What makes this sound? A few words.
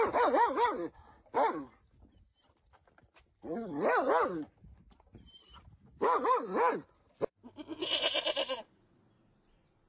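goat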